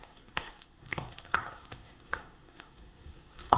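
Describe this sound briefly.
Silicone spatula stirring thick cream cheese in a glass bowl: soft scraping and squishing with about five sharp clicks of the spatula on the glass.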